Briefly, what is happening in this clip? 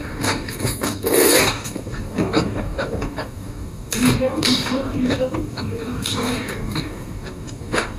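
A person chewing a crusty banh mi sandwich: irregular crunches and wet mouth clicks from bites of baguette with chicken, pickled vegetables and cilantro.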